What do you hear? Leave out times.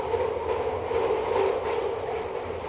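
London Underground Victoria line 2009 Stock train running at speed through a deep tube tunnel, heard from inside the carriage.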